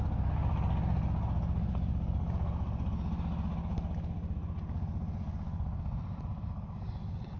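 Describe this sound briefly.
A motor vehicle's engine running with a steady low hum.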